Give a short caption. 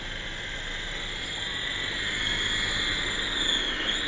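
Electric motors and spinning rotor blades of a GT Model QS8006 RC helicopter whining steadily as it hovers low.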